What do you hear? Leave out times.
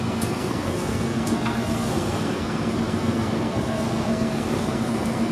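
Steady machine hum with fan-like noise and a constant low tone, with a few faint clicks and taps as hands handle the wiring.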